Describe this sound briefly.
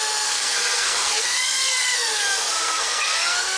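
Makita DUC353 36 V cordless chainsaw with a brushless motor, running at full speed while cutting through a 100×100 mm squared timber beam.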